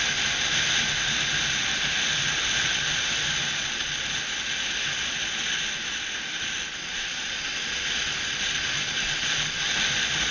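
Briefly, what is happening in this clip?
Arctic Cat snowmobile running steadily at trail speed, its engine and track loud throughout.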